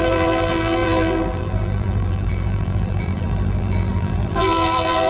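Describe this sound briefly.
Air horn of the lead locomotive, Union Pacific GE C44ACM 5923, sounding the grade-crossing signal as the train approaches: two long blasts, one short.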